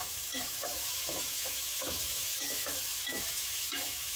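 Washed rice sizzling in a pot as it is stirred with a wooden spatula, which scrapes and taps against the pot in irregular strokes over a steady hiss.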